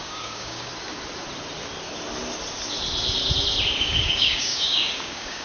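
Woodland ambience: a steady hiss with a bird calling for about two seconds around the middle, its high call stepping down in pitch. A few low thumps come at the same time.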